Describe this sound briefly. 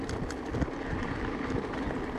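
Electric mountain bike rolling over a gravel track: continuous tyre rumble and crunch with a steady low hum, peppered with small ticks and rattles from stones and the bike.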